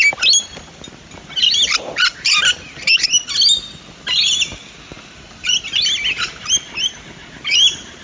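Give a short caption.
A flock of rainbow lorikeets chattering as they feed: short, high-pitched calls in quick overlapping clusters, coming and going with brief lulls.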